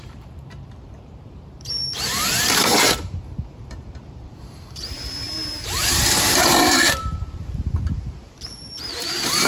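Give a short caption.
Cordless drill boring 3/16-inch pilot holes through the side of a steel #10 can: four short runs, each spinning up with a rising whine and grinding as the bit cuts through the metal.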